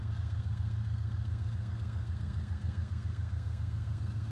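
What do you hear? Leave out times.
Kansas City Southern diesel locomotive's multi-chime air horn sounding the grade-crossing signal: long, long, short, long. Underneath runs the steady rumble of the diesel engines as the train rolls past.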